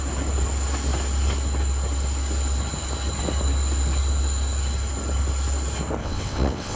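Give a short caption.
Passenger train running along the track: a heavy, steady low rumble throughout.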